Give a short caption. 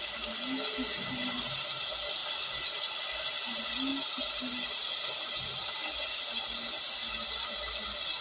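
Steady hiss of onions and grated tomatoes sizzling in a cooking pot.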